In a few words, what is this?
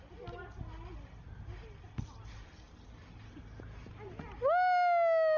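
voice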